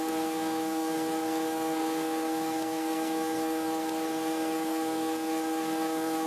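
Helicopter cabin drone heard from inside the aircraft in flight: a steady hum of one unchanging pitch with a stack of overtones over a noisy rush.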